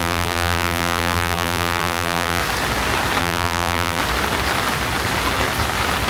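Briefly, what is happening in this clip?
Steady rain falling, with scattered louder drips and pats standing out from the even hiss.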